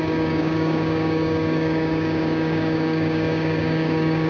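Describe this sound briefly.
Gravity-feed spray gun spraying stain, its air hiss coming and going.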